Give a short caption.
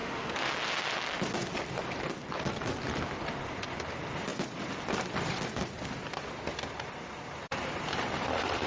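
Aerial fireworks display: a continuous run of shell bursts and crackles.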